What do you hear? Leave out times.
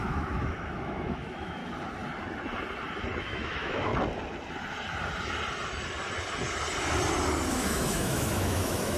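Airliner engines passing close by.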